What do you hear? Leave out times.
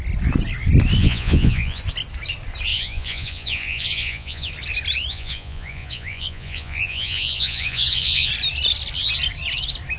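Small birds chirping in a dense chorus of short, overlapping calls.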